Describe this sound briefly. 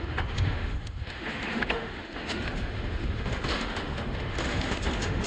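2020 Vitus Sommet CRS mountain bike ridden fast down loose, dusty singletrack: tyres rolling over dirt with a steady rush of wind on the microphone, and many sharp clicks and knocks from the bike as it rattles over the ground.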